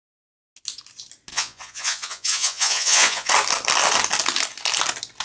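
Foil wrapper of an Upper Deck CHL hockey card pack being pulled open and crinkled by hand. It starts about a second in as a dense crackling rustle and fades out near the end.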